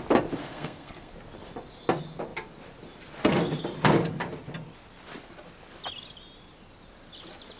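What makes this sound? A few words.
car body panel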